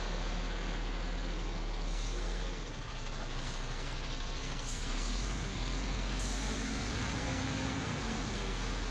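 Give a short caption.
A 7-ton truck's engine running steadily, a constant low rumble, with a few short sharp noises.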